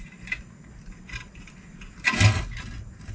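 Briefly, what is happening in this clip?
Scattered small metallic clicks and taps at irregular intervals.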